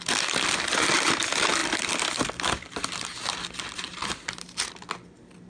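Plastic Oreo package crinkling as cookies are pulled out of it. It is densest and loudest in the first half, then thins to scattered crinkles and clicks before dying away near the end.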